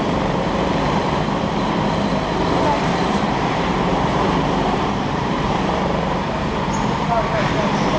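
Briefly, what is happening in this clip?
Go-kart engines running on the track in a steady drone of several karts.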